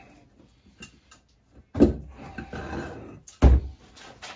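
Knocks and clunks of tools and parts being handled and set down in a workshop. A sharp knock about two seconds in is followed by a moment of rummaging and scraping, then comes the loudest, heaviest thump about three and a half seconds in, with a few light clicks near the end.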